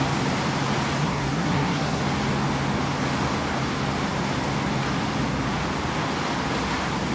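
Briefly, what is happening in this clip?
Wind and water rushing steadily past a coastal passenger ship underway.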